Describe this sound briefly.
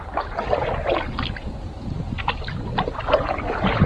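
Canoe paddle strokes.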